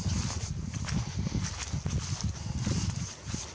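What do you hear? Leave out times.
Footsteps of a person walking over dry grass and a trail.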